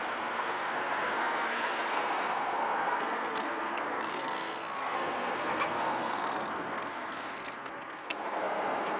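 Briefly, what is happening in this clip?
Bicycle ridden over rough ground.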